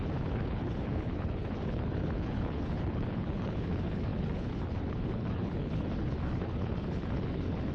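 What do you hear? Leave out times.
Robinson R22 helicopter in flight: the steady, loud drone of its rotor and piston engine, mixed with wind rush on the microphone.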